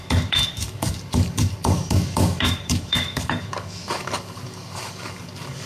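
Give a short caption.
Kitchen knife chopping on a wooden chopping board.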